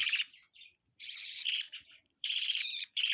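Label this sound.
budgerigar chick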